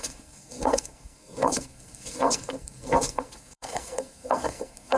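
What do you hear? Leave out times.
A wooden spoon mashing and stirring chopped boiled egg with mayonnaise in a glass bowl, in irregular wet squishing and scraping strokes.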